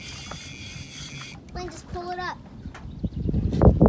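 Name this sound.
child laughter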